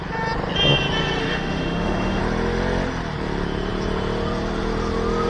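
Motorcycle engine accelerating, its pitch rising through a gear, dipping at an upshift about two and a half seconds in, then rising again, with wind rumbling on the microphone.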